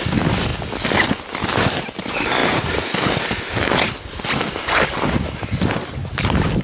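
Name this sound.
footsteps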